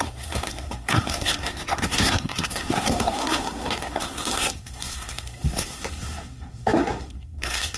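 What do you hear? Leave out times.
A cardboard Panini Prizm Mega Box being opened and its foil card packs handled.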